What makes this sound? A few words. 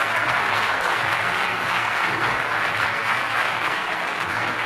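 applause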